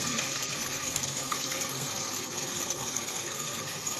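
Chopped onions sizzling steadily in hot ghee in a pot, being fried toward golden brown.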